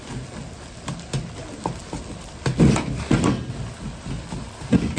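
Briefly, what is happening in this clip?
A metal ladle scraping and clanking against a wok as egg fried rice is stir-fried, the knocks coming in irregular clusters over a steady sizzle.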